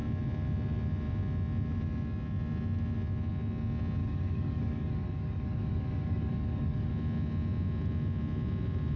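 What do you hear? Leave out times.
Cabin noise of a Boeing 737-700 climbing out after takeoff, heard beside its CFM56-7B engine. A steady heavy rumble with several steady whining tones above it.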